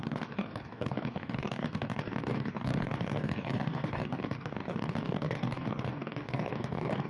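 Fireworks going off in a rapid, unbroken barrage of pops and bangs, many each second, with no pause.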